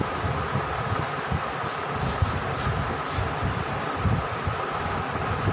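Steady background noise: a continuous hiss with a faint steady hum and an irregular low rumble.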